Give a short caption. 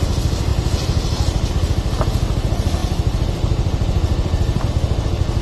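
An engine idling steadily, giving a fast, even low throb.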